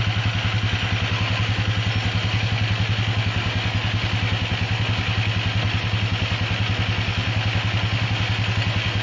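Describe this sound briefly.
Honda Rancher 350 ATV's single-cylinder engine idling while its Warn 2500 lb electric winch runs with a steady whine, paying out cable under the load of a 250 lb tilting tower.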